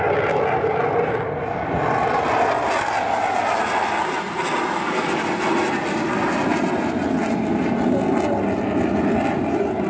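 Fighter jet's engine noise during a display pass: a loud, steady rushing jet sound whose pitch shifts slowly as the aircraft moves.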